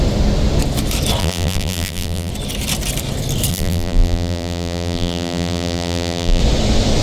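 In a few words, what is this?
wire handling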